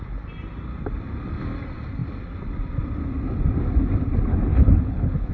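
Motorcycle riding through city traffic: low engine and road rumble under wind buffeting on the microphone, growing louder about two-thirds of the way through.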